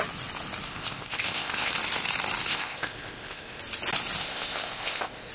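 Beaten eggs frying in a non-stick pan while a spatula scrapes and taps as it scrambles them, with sizzling that swells in two stretches and then drops to a faint steady hiss about two thirds of the way through.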